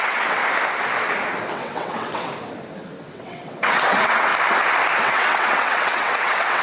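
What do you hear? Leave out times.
Theatre audience applauding steadily at full strength.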